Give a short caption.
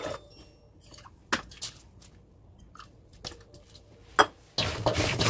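Hands tossing cubed Korean radish with salt in a stainless steel bowl: the wet pieces clatter and slide against each other and the metal, salting the radish for kkakdugi.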